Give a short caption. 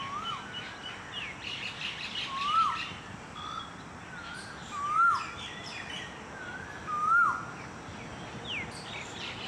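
A myna calling.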